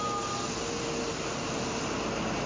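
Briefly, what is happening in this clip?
XPT diesel power car running in along the platform and passing close by.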